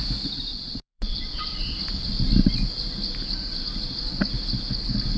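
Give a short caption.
Steady high-pitched insect chorus.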